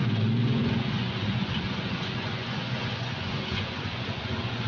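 Steady, loud rushing noise with a low engine-like hum, stronger in the first second, from a running motor.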